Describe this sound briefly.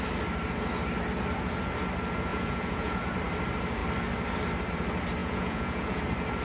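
Solaris Urbino 12 IV city bus's engine idling steadily while standing at a stop, heard from inside the passenger cabin.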